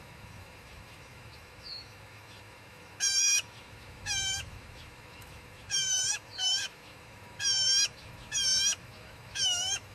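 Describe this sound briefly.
Osprey calling.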